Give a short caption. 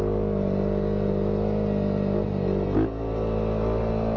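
Yamaha sport quad's engine running under throttle while riding, its pitch rising and falling as the throttle opens and closes.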